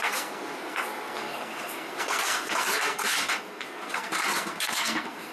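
Aluminium idli steamer pot, its lid and idli plates clanking and rattling as they are handled. A few light knocks at first, then a run of louder metallic clatters from about two seconds in.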